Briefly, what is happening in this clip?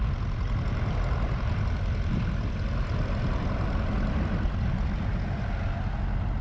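Engine of a grey Ferguson TE20 tractor running steadily under load as it pulls a mounted plough through the field.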